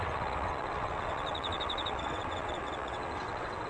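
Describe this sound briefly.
Boeing 777 twin jet engines rumbling and hissing as the airliner rolls out down the runway after landing, fading steadily as it moves away.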